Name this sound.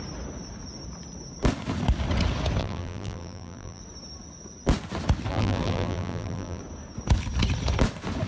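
fireworks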